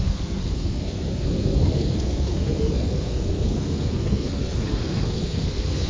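Strong wind buffeting the microphone: a steady, loud low rumble with a hiss over it.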